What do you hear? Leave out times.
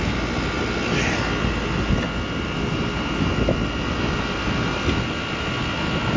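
Newly installed rooftop air-conditioning condensing unit running: a steady drone of compressor and condenser fan.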